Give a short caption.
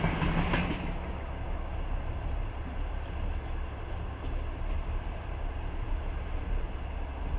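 Moving passenger train heard from inside the carriage: a steady low rumble of wheels on rails with scattered faint clicks.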